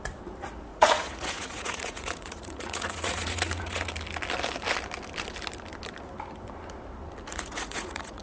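Fingers handling a small circuit board with LEDs pushed into it: scratchy, crinkling handling noise with clicks. It starts with a sharp click about half a second in, runs for about four seconds, and returns briefly near the end.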